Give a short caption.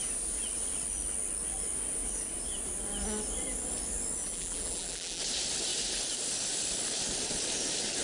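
Forest insects droning steadily at a high pitch.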